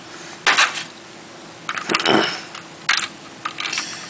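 Plastic LEGO pieces clicking and knocking as the fire truck's roof is handled and pressed back onto its studs: a sharp click under a second in, a short cluster of clicks around two seconds, and another click about three seconds in.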